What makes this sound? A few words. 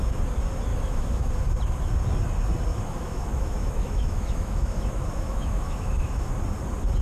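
insects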